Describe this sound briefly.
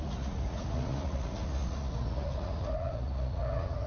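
In-cab onboard sound of a VW Constellation Copa Truck race truck at speed: its diesel engine running hard, the engine note dropping and picking up again several times, with a high whistle that rises and falls.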